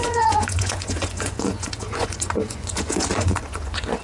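Young goat biting and chewing the spiky rind of a jackfruit at close range: irregular wet crunches and clicks. A short high animal call, falling slightly in pitch, sounds right at the start, over a steady low hum.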